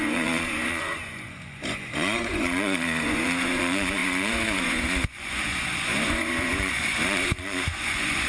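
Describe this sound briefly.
2011 Kawasaki KX250F's four-stroke single-cylinder engine under hard riding.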